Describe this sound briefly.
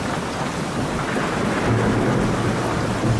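Steady heavy rain with thunder.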